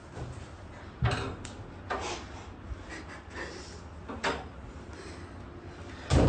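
Scattered knocks and bumps of people moving about a small room, about five light ones and then a louder thump about six seconds in.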